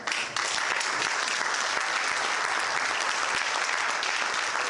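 Audience applauding, beginning just after the start and keeping up a steady, dense clapping.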